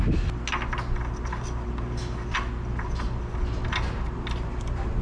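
Scattered light clicks and taps of plastic being handled, as an oil jug and plastic funnel are lifted off an engine's oil filler after topping up with oil, over a steady low hum.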